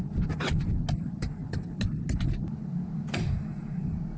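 Hand-held plastic spreader scraping body filler across a car's rear spoiler in a run of short, irregular strokes and taps, with one longer scrape about three seconds in. A steady low hum runs underneath.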